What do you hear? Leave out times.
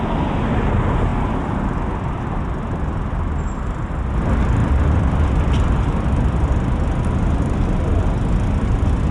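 Steady city road traffic.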